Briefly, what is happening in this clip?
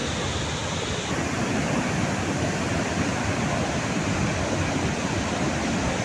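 Steady rushing of the Charpa waterfall and the river below it in monsoon flood, with fast, muddy rapids.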